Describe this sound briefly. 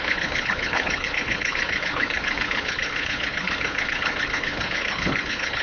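Homemade band sawmill running steadily with no load, its engine-driven blade spinning free with a constant drone.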